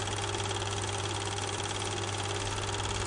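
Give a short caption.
A steady mechanical hum with an even hiss over it, unchanging, with no separate events.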